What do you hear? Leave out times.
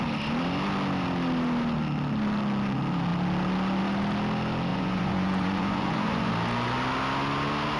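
Suzuki SV650's V-twin engine at speed, its pitch climbing as it accelerates and dropping sharply several times on gear changes and throttle lifts.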